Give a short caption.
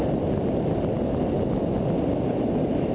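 Wind rushing over an action camera's microphone as a skier gathers speed down a groomed run, mixed with skis scraping over packed snow.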